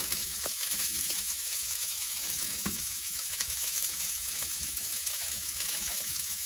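Little smoky sausages sizzling steadily in a skillet, with a couple of light clicks as a spoon stirs macaroni and cheese in a metal pot.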